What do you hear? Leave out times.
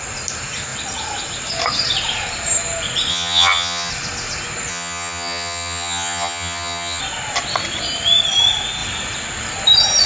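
Birds chirping over a steady high-pitched insect drone, with a few sharp knife chops on a wooden cutting board.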